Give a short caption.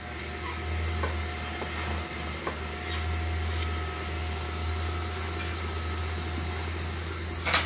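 Electric potter's wheel running with a steady motor hum and a high, thin whine while a leather-hard clay bowl's foot is trimmed.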